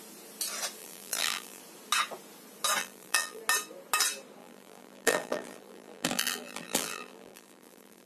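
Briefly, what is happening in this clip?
A spoon scraping and knocking thick cooked semolina burfi mixture out of a pan onto a greased steel plate.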